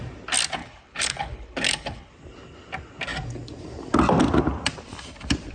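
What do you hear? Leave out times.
Hand socket ratchet clicking in short, irregular runs as nuts on a car battery's fittings are tightened, with scattered knocks of tools against the battery and engine bay.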